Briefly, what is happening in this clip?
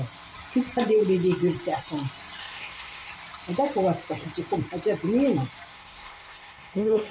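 Chunks of vegetables frying in oil in a stainless steel pot while they are stirred with a wooden spatula, with a steady hiss.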